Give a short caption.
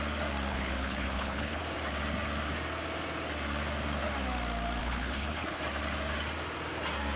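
Massey Ferguson 285 tractor's four-cylinder diesel engine labouring under load as it drags felled tree trunks.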